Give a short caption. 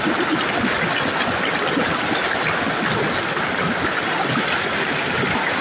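Shallow stream flowing over rocks and boulders: a steady rush of water.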